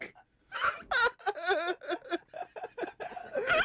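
A group of people laughing hard in repeated bursts, with wavering, high-pitched voices and indistinct words mixed in.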